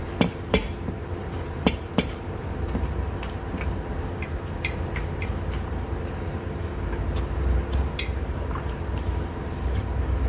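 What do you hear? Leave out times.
Close-miked eating sounds: a person chewing rice and chicken eaten by hand, with scattered sharp mouth clicks and smacks. Under it runs a steady low hum.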